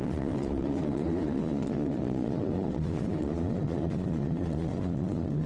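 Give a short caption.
Airliner cabin noise: a loud, steady rumble of engines and airflow.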